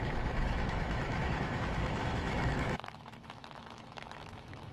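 Steady engine noise, a boat's outboard idling with wind noise over it, cutting off abruptly about three seconds in to a much quieter background with faint scattered ticks.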